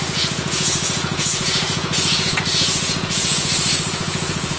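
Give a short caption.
A machine running steadily with a low, even hum throughout, under frequent light clicks and rubbing of metal parts as a motorcycle rear wheel and brake caliper bracket are handled.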